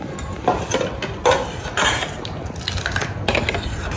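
Steel ladle stirring thick kheer in a steel pot, scraping and clinking against the pot's sides and bottom about five times as condensed milk is mixed in.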